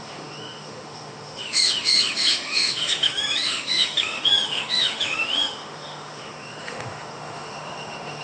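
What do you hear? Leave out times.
Wild birds singing.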